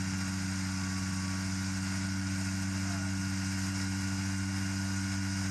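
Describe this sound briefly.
Powered parachute trike's engine idling steadily with its pusher propeller turning.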